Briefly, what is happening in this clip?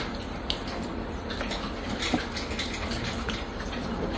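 Pastry brush dabbing melted garlic butter onto baked biscuits and dipping into a glass measuring cup: faint, scattered soft scratching and tapping over a low steady hum.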